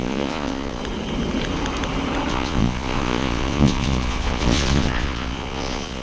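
Trek Fuel EX 9.8 29 mountain bike riding a wet trail: a steady rumble of tyres over the ground with a loose rattle of many small clicks from the bike, and wind on the helmet or chest camera's microphone.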